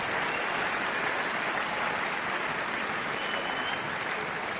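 A large audience applauding, with steady dense clapping that eases off slightly near the end.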